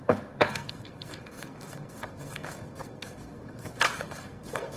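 Tarot cards being handled and shuffled: a couple of sharp card snaps near the start and a louder rustle of the deck about four seconds in.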